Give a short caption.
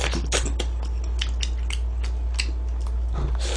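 Close-miked eating: biting and chewing meat off a pork bone, with many short wet clicks and smacks.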